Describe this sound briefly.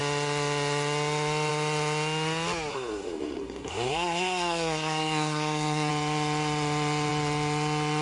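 Blue G466 two-stroke chainsaw, its ignition timing advanced, running a 3/8 chain through an ironbark log at full throttle.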